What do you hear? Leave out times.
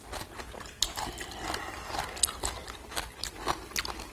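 Close-miked eating: several people chewing and taking crunchy bites of young radish kimchi noodles and side dishes, with many short clicks throughout.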